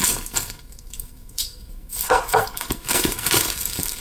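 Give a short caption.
Knife blade slicing and scraping through packing tape on a cardboard box, with sharp tearing scratches and snaps.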